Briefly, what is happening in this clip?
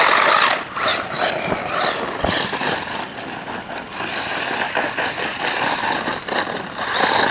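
Hosim Q903 1/16-scale brushless 4WD RC truck driving: a whine from its brushless motor and drivetrain over tyre noise on wet pavement and gravel.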